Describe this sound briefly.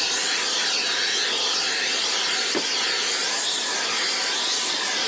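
Propane shrink-wrap heat gun running steadily, a continuous rushing roar as its flame is played over the boat's shrink wrap.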